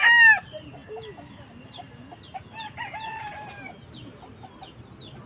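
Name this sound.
rooster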